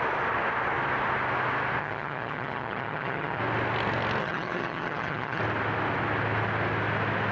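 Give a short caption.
Diesel freight locomotives running as they approach slowly, a low engine hum that changes pitch now and then, over a steady hiss of background noise.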